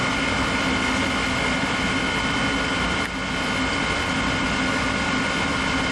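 Amtrak P42DC diesel locomotive running slowly, a steady engine drone with a constant whine on top. There is a brief click about three seconds in.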